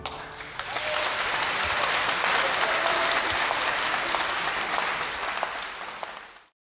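The orchestra's final chord dies away, then a concert audience applauds. The clapping builds over about a second, holds steady, then fades and cuts off near the end.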